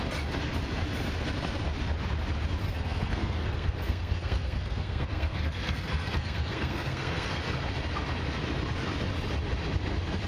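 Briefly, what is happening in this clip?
Freight cars of a long mixed freight train, tank cars and covered hoppers, rolling past close by.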